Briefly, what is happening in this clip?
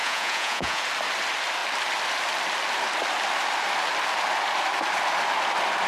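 Steady rain falling, with single drops landing close by as sharp, irregular taps.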